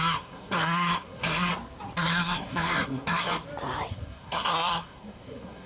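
Geese honking: a run of about eight short honks, one every half to two-thirds of a second, stopping about four and a half seconds in.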